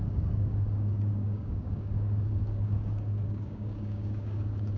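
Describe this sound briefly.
Detachable gondola lift running: a steady low hum.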